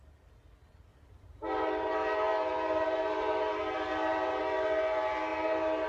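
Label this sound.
train horn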